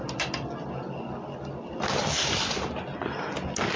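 Small clicks and a brief rustle from handling the ring light while trying to switch it on: a few light clicks about half a second in, a short rustling a little after two seconds, and more clicks near the end.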